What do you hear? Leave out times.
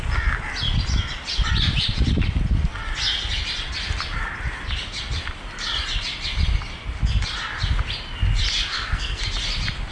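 Birds chirping repeatedly.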